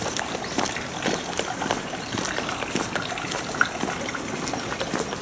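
Footsteps of someone walking along a stone and gravel path, a run of small irregular scuffs and crunches.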